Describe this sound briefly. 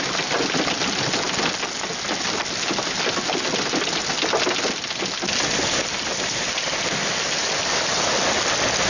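Heavy hail of about one-inch stones pouring down, a dense, continuous rattle of countless small impacts on the ground and surroundings.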